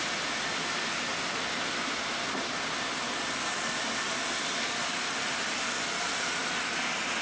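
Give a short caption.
Taipei Metro Wenhu Line rubber-tyred automated train running along the elevated guideway: a steady rushing hiss of tyres and traction equipment.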